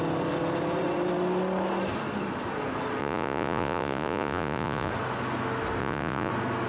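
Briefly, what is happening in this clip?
Turbocharged five-cylinder engine of a 550+ hp Volvo 850 T5R, heard from inside the cabin and pulling hard on track, its note rising and falling with the throttle.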